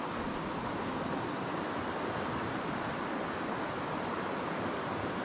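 River water rushing steadily, an even hiss of flowing current.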